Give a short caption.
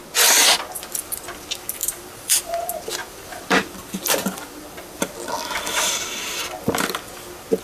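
Close, irregular clicks, taps and short scrapes of a Swiss Army knife blade cutting cheese and cured meat against a bamboo cutting board.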